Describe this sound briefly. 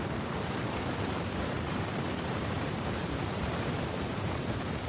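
Loud, steady rush of wind and propeller blast on an open-cockpit biplane, buffeting the microphone and hiding any clear engine note.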